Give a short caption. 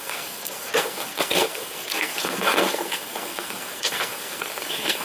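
A cardboard parcel being opened by hand: scattered clicks, scrapes and rustles of fingers picking at packing tape and handling the box.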